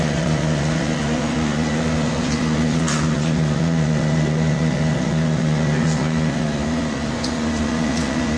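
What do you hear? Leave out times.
Steady, loud machine drone with a low hum of several fixed pitches, typical of the furnace and glory-hole blowers in a glassblowing studio.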